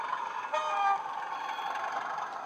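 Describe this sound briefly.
A model Class 37 locomotive's DCC sound decoder playing a recorded Class 37 diesel engine through two small speakers, the engine running steadily with little deep bass.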